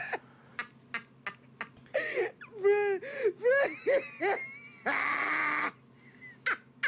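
A man laughing in high, squeaky rising-and-falling bursts about two and a half seconds in, then a loud breathy shriek lasting about a second, with scattered sharp clicks between.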